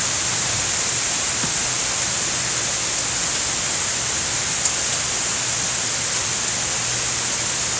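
Steady rain falling on trees and ground, an even hiss with no thunder.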